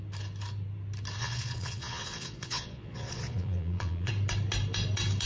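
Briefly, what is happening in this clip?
Crisp fried green-banana chips crackling and crunching in two spells of quick, dense crackles, over a low hum that comes and goes.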